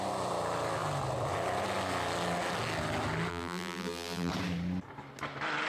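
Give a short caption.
Engines of modified off-road 4x4 race vehicles revving up and down hard under load as they climb dirt tracks.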